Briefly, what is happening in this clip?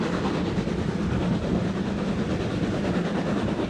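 Steam-hauled passenger train heard from an open coach window: steady running noise and wheel clatter on the rails.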